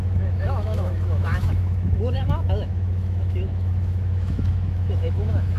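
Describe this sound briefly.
An engine, the kind that drives a water pump, running at a steady, unchanging low drone throughout, with men's voices calling faintly over it.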